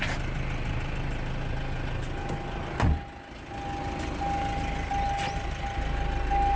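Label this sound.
car warning chime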